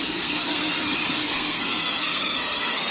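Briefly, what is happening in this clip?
Large band sawmill running steadily as its blade saws a big pine log, a continuous even machine noise with a faint steady tone.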